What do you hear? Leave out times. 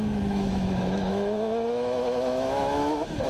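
Competition car's engine heard from on board during a fast run around a cone course, revving up and down as it accelerates and slows.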